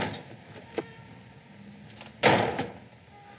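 A heavy wooden door slamming shut about two and a half seconds in, after a few lighter knocks.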